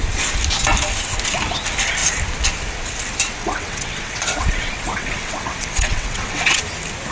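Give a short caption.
Irregular light crackles and ticks from dried guajillo chiles toasting on a comal over a wood fire, with a few soft low thumps.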